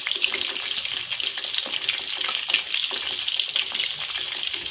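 Stuffed bitter gourds shallow-frying in oil in a steel karahi on low heat: a steady sizzling hiss with many small crackles of oil.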